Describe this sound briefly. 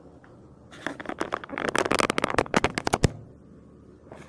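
Handling noise.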